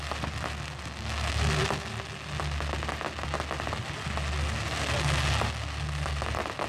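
Aerial fireworks display: a dense, continuous crackling of many small pops from gold crackle and glitter effects, sounding rather like heavy rain, over a steady low rumble.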